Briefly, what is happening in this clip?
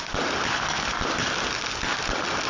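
Fireworks going off in rapid succession: bangs and continuous crackling.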